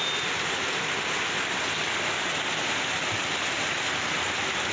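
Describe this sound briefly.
Heavy rain pouring steadily onto a road and pavement, with water splashing down from an awning. The hiss is even throughout.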